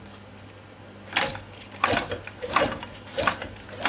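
Flywheel of a Veterok 8 two-cylinder two-stroke outboard motor turned over by hand to test its magneto ignition for spark at the two plugs, with a run of five sharp clicks, about one every two-thirds of a second.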